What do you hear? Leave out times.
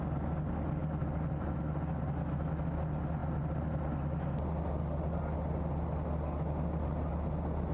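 Steady cabin drone of a Boeing 737-700 in cruise, inside the cabin: airflow roar and the hum of its CFM56-7B turbofan engines, unchanging throughout, with a faint steady tone running through it.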